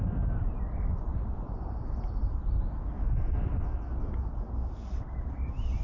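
Riverside outdoor background: a steady low rumble with a few faint bird chirps.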